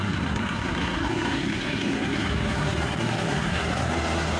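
A vehicle engine running steadily, a low continuous rumble with a faint steady pitch that grows a little stronger about one and a half seconds in.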